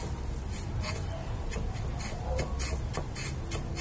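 Fingers pressing a batter-coated chicken strip into dry panko crumbs and grated parmesan: soft, irregular crackling and rustling of the crumbs, over a faint low hum.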